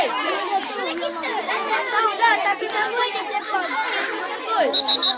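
Many children's voices shouting and chattering at once, overlapping, with four short high beeps just before the end.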